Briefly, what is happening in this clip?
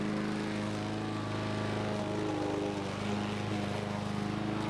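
Cub Cadet 21-inch self-propelled mower's 159cc engine running steadily, its pitch wavering slightly as it cuts through grass about a foot and a half tall.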